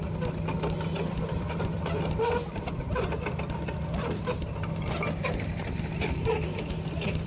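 Tractor engine running steadily under load while a rear-mounted implement tears old vine roots and clods out of the soil, with scattered knocks and cracks; the loudest knock comes a little under two and a half seconds in.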